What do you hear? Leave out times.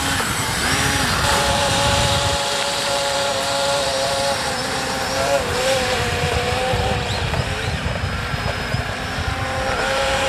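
Radio-controlled airboats' propeller motors whining.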